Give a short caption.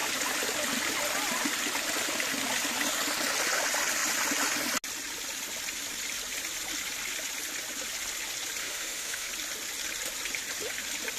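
Steady rush of a small forest stream and waterfall running over rocks.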